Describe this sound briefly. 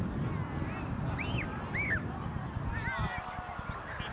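Short, high, bird-like calls.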